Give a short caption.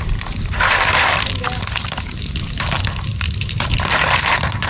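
Foil pan of popcorn shaken over a wood campfire.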